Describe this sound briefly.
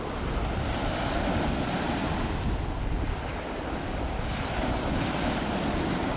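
Small ocean waves breaking and washing up a sandy beach.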